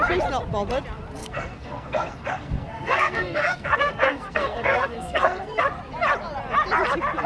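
A dog barking over and over, the barks coming faster and louder from about two and a half seconds in.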